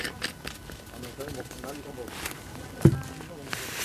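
Small clicks from a soju bottle's screw cap being twisted open. A single thump about three seconds in is the loudest sound.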